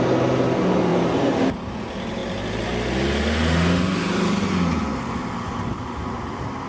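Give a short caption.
Buses and road traffic.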